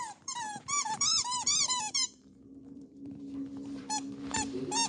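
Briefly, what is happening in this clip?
A dog chewing a squeaky toy ball, making it squeak over and over in quick, short rise-and-fall squeaks.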